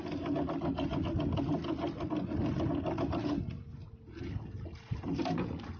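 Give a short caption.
Wet gillnet being hauled in over the side of a small wooden outrigger boat, with scattered knocks and scrapes against the hull.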